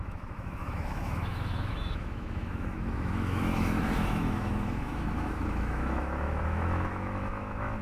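Yamaha MT-15's 155 cc single-cylinder engine running under way, heard from the rider's seat over road and wind noise. Its note climbs over the last few seconds as the bike accelerates.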